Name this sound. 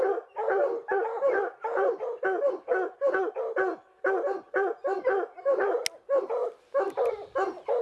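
hound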